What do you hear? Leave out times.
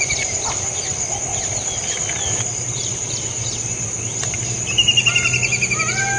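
Birds calling.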